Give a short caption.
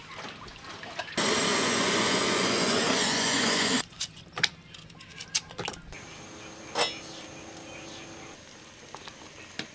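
Food-preparation sounds.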